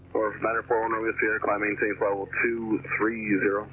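A voice transmitting over the aircraft radio, its sound cut off above the voice range as radio audio is, starting about a third of a second in, over the steady low drone of the Cirrus SR20's engine.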